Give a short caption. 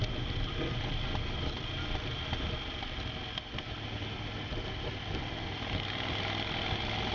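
Motorcycle engine running on the move with strong wind rush over the bike-mounted camera.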